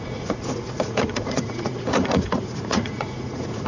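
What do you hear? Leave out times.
Plastic shifter trim cover being handled and pressed into place in a car's center console: scattered sharp clicks and knocks.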